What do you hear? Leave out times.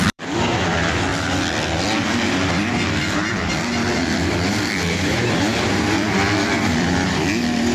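Motocross bikes racing on a dirt track, their engines revving up and down in pitch as they accelerate and back off through the turns.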